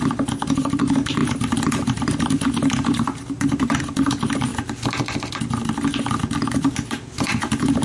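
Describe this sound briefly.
Typing on a BOK.CP custom mechanical keyboard with a brass plate, lubed Healios linear switches and GMK keycaps.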